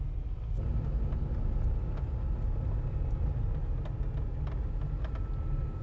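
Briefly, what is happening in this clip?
A car rolling slowly along a dirt road, heard from inside the cabin.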